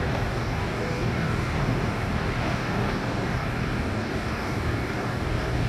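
Diesel engines of a KiHa 48 railcar set idling while the train stands: a steady low rumble.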